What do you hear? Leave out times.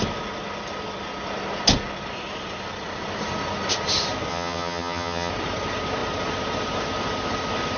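Volvo VNL 860 semi-truck running at idle.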